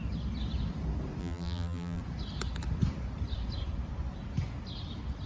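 A cat chewing and crunching dry kibble, with a few sharp clicks near the middle. Small birds chirp repeatedly in the background over a low outdoor rumble.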